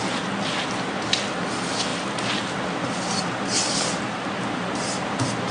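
Grated carrot, coconut, onion and tomato tossed and mixed by hand in a nonstick wok: a soft rustle with each stroke, repeating irregularly, over a steady low hum.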